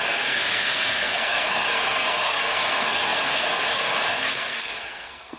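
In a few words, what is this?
heat gun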